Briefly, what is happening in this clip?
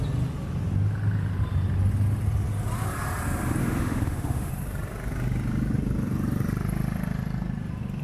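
Street traffic of motorcycles and motorcycle-sidecar tricycles running close by, a low engine hum that swells and eases as they pass.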